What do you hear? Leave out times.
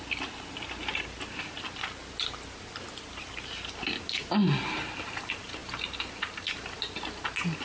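A person chewing a mouthful of creamy alfredo pasta close to the microphone: soft, wet mouth clicks and smacks throughout.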